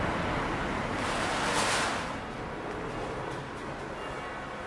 Carinarnica, Nova Gorica, Slovenija - Carinarnica
Posneto pred Carinarnico po koncu prvega dne delavnice.
Gorizia GO, Italy, 5 June 2017, ~19:00